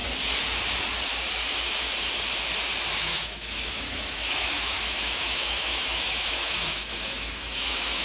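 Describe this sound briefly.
Carpet-cleaning extraction wand on an Everest 650 machine being stroked across carpet tile: a steady hiss of suction and spray over a low machine hum.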